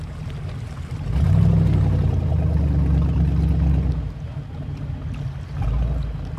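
Motorboat engine running with a steady low rumble, getting louder for about three seconds from about a second in, then dropping back.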